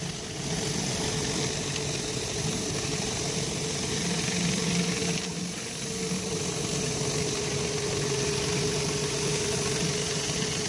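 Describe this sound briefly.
Pressure washer engine running steadily under the hiss of water spraying from a flat surface cleaner on concrete, dipping briefly a couple of times.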